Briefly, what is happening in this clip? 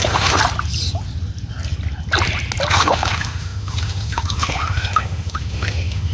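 Hands splashing and sloshing in shallow muddy water while groping for fish, with irregular splashes and trickles throughout.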